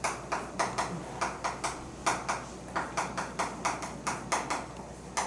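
Chalk writing on a chalkboard: a steady run of short, sharp taps and scrapes, roughly four a second, as each stroke of the letters is made.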